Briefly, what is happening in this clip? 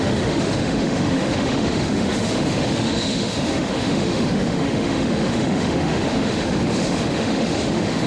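Union Pacific coal train's loaded open-top hopper cars rolling steadily past close by: a continuous rumble and clatter of steel wheels on the rail.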